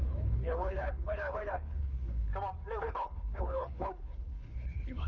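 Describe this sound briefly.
Car engines rumbling as cars drive off, with a crowd of people talking and shouting over them.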